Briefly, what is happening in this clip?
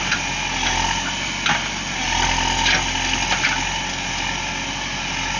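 JCB backhoe loader's diesel engine running, its note swelling and easing as the digging arm and bucket are worked hydraulically, with a few sharp knocks as the bucket works the stones.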